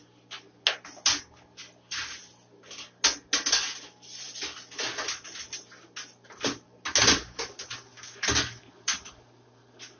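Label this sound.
washer parts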